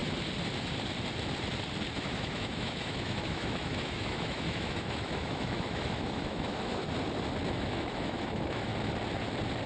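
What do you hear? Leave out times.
Race car running at speed on a circuit, heard from a camera mounted on its outside bodywork: a steady, loud rush of wind over the microphone with the engine running underneath.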